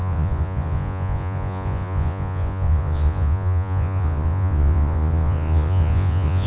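Summer woodland ambience: faint insect chirping and a few short, faint chirps over a steady low rumble, with a brief buzz near the end.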